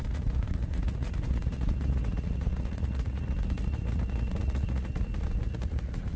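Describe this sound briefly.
Saturn V rocket's five F-1 engines during ascent: a loud, steady, deep rumble with continuous crackling.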